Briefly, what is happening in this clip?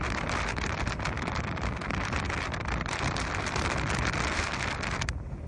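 Wind buffeting the microphone on a moving boat, over a low boat rumble.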